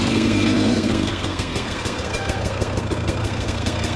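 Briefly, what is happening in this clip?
KTM 300 XC's 300 cc two-stroke single-cylinder dirt bike engine running and being revved.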